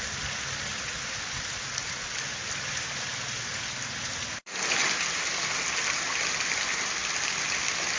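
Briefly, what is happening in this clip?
Heavy rain pouring down and splashing on paved ground and standing puddles: a steady hiss.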